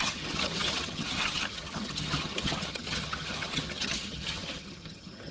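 Footsteps crunching through dry leaf litter and brush, with irregular crackles and snaps of leaves and twigs underfoot, growing quieter near the end.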